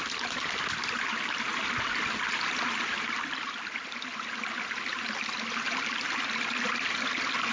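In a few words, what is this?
stream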